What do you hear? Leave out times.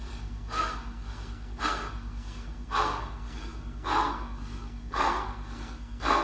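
A man breathing hard and rhythmically from exertion during a circuit workout.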